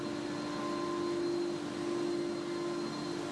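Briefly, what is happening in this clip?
Vacuum membrane press running with a steady whining hum.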